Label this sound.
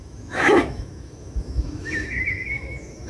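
exhalation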